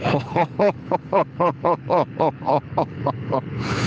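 A man laughing in a long run of short rhythmic bursts, about four a second, over the steady noise of the motorcycle ride. A burst of hissing noise comes right at the end.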